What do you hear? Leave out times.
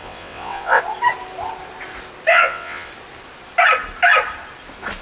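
A dog barking in short, sharp barks.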